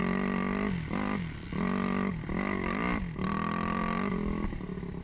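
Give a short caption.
Dirt bike engine running under load, its pitch and loudness rising and falling as the throttle opens and closes.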